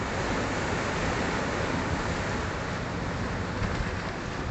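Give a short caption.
Rough sea surf breaking and washing over shoreline boulders.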